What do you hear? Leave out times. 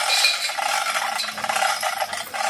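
A single knock.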